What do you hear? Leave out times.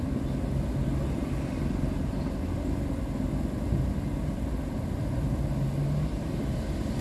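Road traffic in a slow queue: vehicle engines idling with a steady low hum.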